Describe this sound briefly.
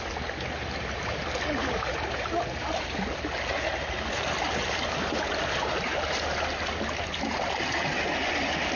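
Shallow sea water washing steadily around the shrimp netters.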